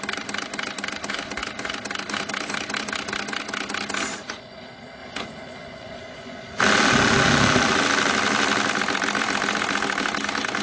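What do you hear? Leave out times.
Miniature three-cylinder brass steam engine of a model tug running with a rapid, even clatter.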